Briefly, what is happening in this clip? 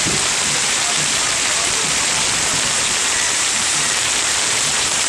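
Steady rain falling on wet pavement and puddles, a dense, even hiss.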